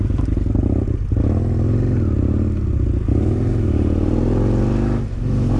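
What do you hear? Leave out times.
Husqvarna Nuda 900's parallel-twin engine running as the motorcycle rides downhill through tight hairpins, the revs rising and falling again and again with the throttle.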